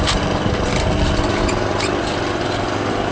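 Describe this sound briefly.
A steady motor hum runs throughout.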